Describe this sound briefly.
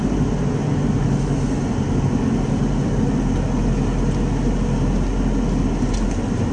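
Mitsubishi Pajero Sport 2.5 diesel engine running steadily while driving, heard from inside the cabin together with road noise. The low engine note shifts pitch a few times as speed changes.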